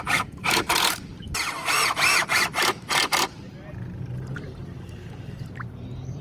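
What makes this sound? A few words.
laughter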